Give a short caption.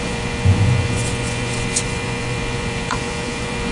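Steady electrical mains hum in a quiet room, with a soft knock and a few faint clicks late on.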